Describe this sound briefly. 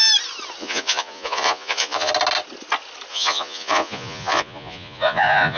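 Back panel of a teak wardrobe being nailed onto the frame: scattered knocks.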